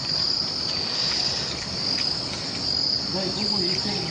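Insects trilling in wet grass and crops: a continuous high-pitched trill that swells and fades every second or so.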